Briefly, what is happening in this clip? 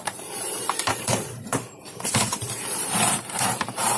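Scattered clicks and knocks of a laptop being handled: its lid lifted open and the power leads with crocodile clips moved about.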